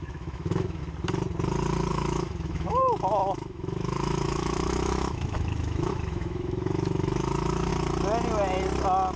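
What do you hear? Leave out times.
Pit bike's small single-cylinder engine being ridden, the revs rising and falling with the throttle and briefly dropping off several times.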